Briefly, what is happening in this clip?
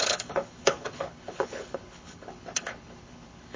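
Ratchet wrench tightening a nut on a lawn mower.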